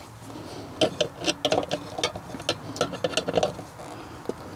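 Small irregular clicks and metal taps of pliers and a screwdriver working wires inside a metal NEMA 14-50 receptacle box: about a dozen quick clicks in a cluster starting about a second in, then one more click near the end.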